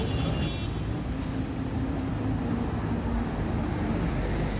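Double-decker bus running at a stop amid steady street traffic noise, with a short hiss about one and a half seconds in.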